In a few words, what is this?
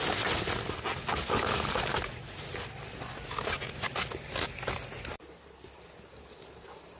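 plastic bag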